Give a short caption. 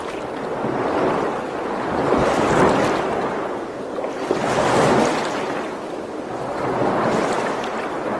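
Small sea waves washing onto a pebble beach.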